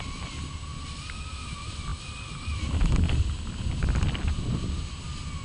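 Strong wind buffeting a camera microphone carried aloft on a kitesurfing kite, a rushing rumble that surges louder about halfway through. A steady thin whistle runs under it, with a few short clicks and rattles.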